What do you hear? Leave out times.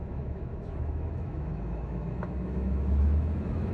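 City bus running, heard from inside the passenger cabin: a steady low engine and road rumble.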